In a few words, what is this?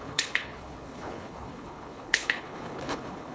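remote control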